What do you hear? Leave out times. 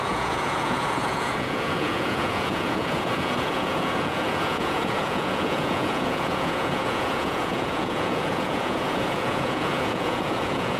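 JR Hokkaido 'Super Hokuto' diesel limited express approaching and passing: its diesel engines run under the noise of the wheels on the rails.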